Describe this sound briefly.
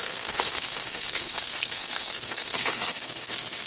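Butter sizzling as it melts in a hot frying pan over a gas flame, with a few scattered pops, while the pan is tilted and swirled.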